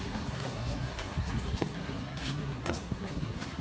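Light footsteps on concrete, a few scattered clicks over a steady low rumble of wind on the phone's microphone.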